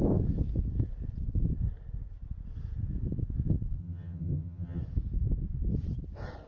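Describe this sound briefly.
Wind buffeting the microphone in uneven gusts.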